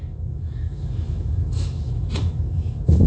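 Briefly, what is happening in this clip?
Dull thuds of a person's body hitting a carpeted stair landing.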